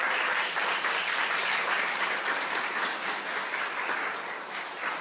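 Audience applauding: many hands clapping in a dense patter that slowly dies down toward the end.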